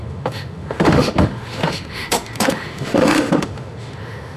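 About half a dozen separate knocks and thuds of wooden boxes and baggage being handled and set down, the two heaviest about a second in and past the three-second mark, with a sharp click near the end.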